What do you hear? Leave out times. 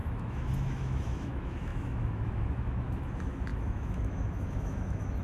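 Steady outdoor city ambience.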